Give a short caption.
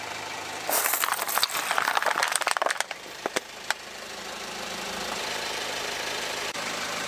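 A car's tyre rolling slowly over plastic toys and drink bottles and crushing them: about five bursts of cracking and crunching plastic, with liquid spraying from the burst bottles. Between the bursts the car's engine idles steadily.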